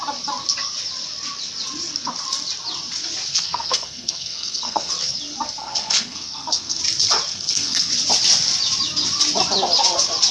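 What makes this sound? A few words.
chicken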